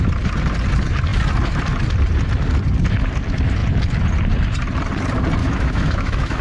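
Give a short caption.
Mountain bike descending a rocky dirt trail: tyres crunching over loose stones and the bike rattling in a dense, continuous run of knocks, over a steady low rush of noise.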